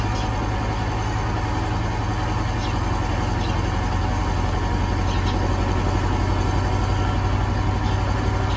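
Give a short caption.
Beko WTK104121A washing machine running in its final spin stage.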